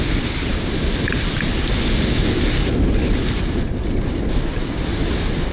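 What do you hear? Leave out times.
Wind rushing over the camera microphone in flight under a tandem paraglider, a steady low rush that swells and eases.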